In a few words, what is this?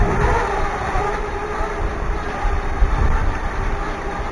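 wind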